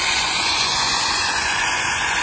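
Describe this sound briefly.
Water hissing steadily from a brass hose spray nozzle, watering durian trees.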